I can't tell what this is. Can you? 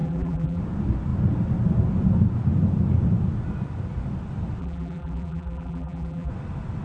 Soundscapes > Urban
Thunder on a rainy afternoon, outer town
Thunder recorded in Piacenza, Italy during a rainy afternoon in late spring 2025. Recorded with a cheap Sony ICD-UX300 audio recorder as a test.
thunder, italy, storm, piacenza, rainstorm, rain, pioggia, lightning, field-recording, tuono, weather, italia